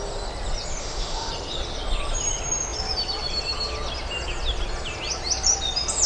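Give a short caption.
Dawn chorus: several songbirds singing over one another.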